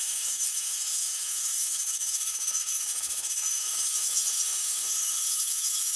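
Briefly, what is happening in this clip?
Handheld rotary tool with a sanding drum running at high speed, sanding Bocote wood handle scales. A steady high whine with a hiss of abrasion dips briefly in pitch several times as the drum is pressed into the wood.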